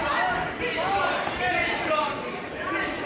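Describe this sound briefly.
Cornermen and spectators shouting over each other at a K1 kickboxing bout, with thuds of kicks and punches landing.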